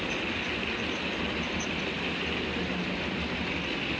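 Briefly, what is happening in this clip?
A long freight train passing.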